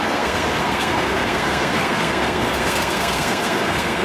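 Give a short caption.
Freight train of hopper cars rolling past at speed: a steady rumble of steel wheels on rail with irregular clicks over the rail joints.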